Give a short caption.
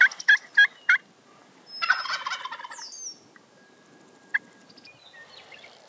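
Wild turkeys calling.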